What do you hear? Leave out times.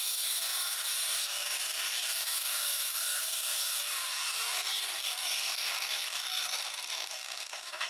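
Angle grinder with a 0.045-inch cutting wheel cutting through the rusted steel rim of a rear tractor wheel, a harsh grinding whose motor pitch wavers under load.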